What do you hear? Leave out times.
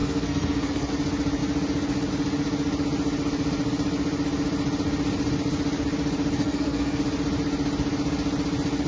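Cummins M11-G2 inline-six diesel engine of a 250 kW generator set running steadily and putting out voltage, a loud, even hum that does not change.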